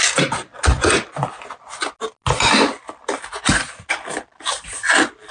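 Small cardboard box and packaging handled by hand: an irregular run of short scrapes, rustles and taps, with a couple of sharper knocks.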